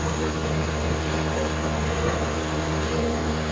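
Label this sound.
diesel engine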